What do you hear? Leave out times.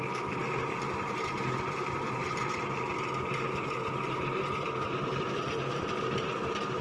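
Portable borewell drilling rig running steadily, its square steel drill rod turning in a wooden plug fitted over the casing pipe, over the steady hum of the rig's engine.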